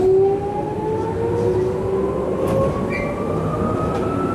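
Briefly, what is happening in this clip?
Tokyu 8500 series electric train pulling away and accelerating, heard from inside the passenger car: the traction motors give a whine that climbs steadily from low to high pitch as speed builds, over the rumble of the wheels on the rails.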